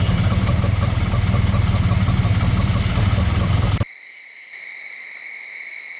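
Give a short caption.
A motor vehicle's engine running and growing steadily louder over continuous cricket chirping.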